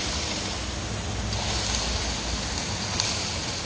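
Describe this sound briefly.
Steady workshop noise: an even hiss over a low, constant machine hum.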